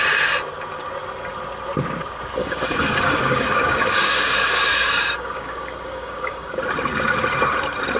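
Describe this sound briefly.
Scuba diver breathing through a regulator underwater: a hissing inhalation.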